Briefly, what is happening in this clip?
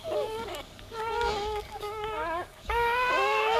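Newborn Weimaraner puppies crying: a run of short, high, wavering squeals and whimpers, about six of them.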